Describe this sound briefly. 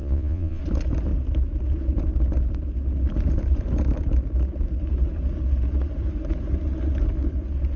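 Steady wind buffeting and rumble on a handlebar-mounted camera as a mountain bike rolls fast down a dirt singletrack, with tyre noise and frequent rattles and knocks over rough ground.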